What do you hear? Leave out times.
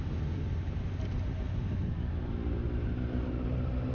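Suzuki GSX600F inline-four motorcycle engine running under way.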